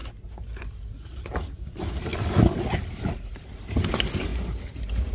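Footsteps and scuffs on soil and loose stone rubble, with irregular clicks and a louder burst of movement about halfway through. Camera handling and a low rumble of wind on the microphone run underneath.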